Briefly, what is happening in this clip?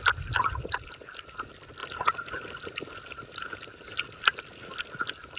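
Underwater sound on a coral reef: a continuous dense crackling of small clicks over a steady high hum.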